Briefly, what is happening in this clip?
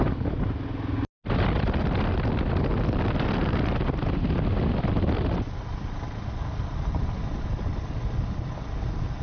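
Royal Enfield Himalayan's single-cylinder engine running at road speed, with road and wind noise, heard from on the bike.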